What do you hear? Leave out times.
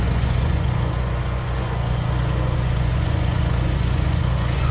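Vermeer stump grinder's engine running steadily as its cutter wheel works a stump.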